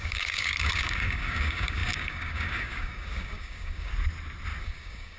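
Wooden horn sled (krňačky) sliding fast over snow: a steady scraping hiss of the runners with wind buffeting the microphone, and a louder burst of crunching scrape just under half a second in.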